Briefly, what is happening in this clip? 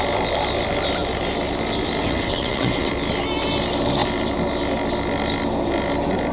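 Outdoor ambience with faint bird chirping over a steady low hum.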